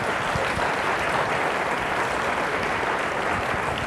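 Audience applauding: steady, dense clapping from a large crowd.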